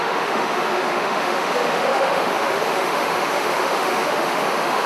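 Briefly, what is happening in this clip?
Steady rush of churning water from machine-made waves in a test pool, with a person in a lifejacket splashing through it.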